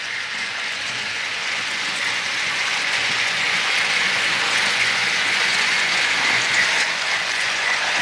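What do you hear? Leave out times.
Several battery-powered TrackMaster toy train engines running on plastic track: a steady whirring motor whine with a fine rattle of wheels on the rails. It grows gradually louder.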